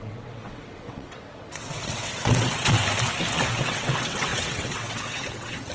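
Hot water and blanched tomatoes poured from a stainless steel stockpot into a colander in a stainless steel sink: a splashing rush of water starts about one and a half seconds in and lasts about four seconds, with a couple of heavy thuds soon after it starts as tomatoes tumble in.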